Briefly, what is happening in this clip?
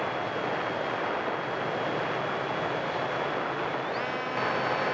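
Sky Surfer RC plane's electric motor and propeller heard from its onboard camera in flight: a steady high whine over a loud rush of wind and propeller noise.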